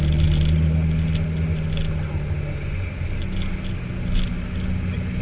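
BMW E92 M3's 4.0-litre V8 with its axle-back mufflers removed, heard from inside the cabin, running steadily at low revs as the car rolls slowly. The engine note changes about two and a half seconds in.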